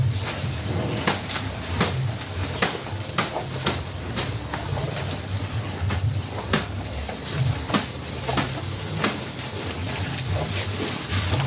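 Cows eating chopped fresh grass stalks from a feed trough, tearing and chewing them with irregular crisp crunches, one or two a second.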